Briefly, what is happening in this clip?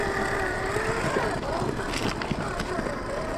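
Traxxas TRX-4 RC crawler's electric motor and geared drivetrain whining, the pitch rising and falling with the throttle.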